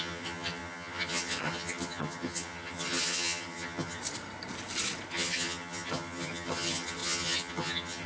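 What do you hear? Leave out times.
Kitchen knife slicing smoked duck on a paper-lined wooden cutting board: soft, irregular cuts and taps of the blade through the meat onto the board.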